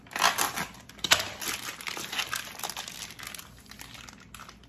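Clear plastic meat packaging crinkling and tearing as it is slit with a knife and peeled off a raw beef cut. It comes in bursts, strongest in the first second and a half, then dwindles to lighter crackles.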